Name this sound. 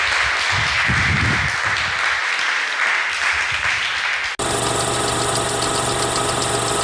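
applause, film projector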